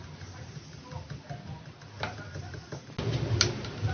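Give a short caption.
A loose landing-gear joint on a DJI Inspire 1 clicking as it is moved by hand, four sharp irregular clicks over a low hum: the screw holding the arm's guide bar has worked loose.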